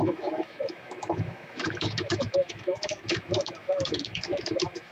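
Typing on a computer keyboard: a quick, uneven run of keystroke clicks, busiest from about two seconds in.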